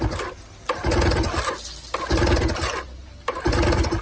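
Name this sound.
outboard motor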